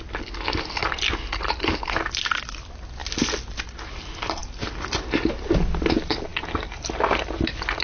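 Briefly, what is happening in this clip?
Close-miked eating: a person chewing and biting food, with irregular crunching and wet mouth sounds.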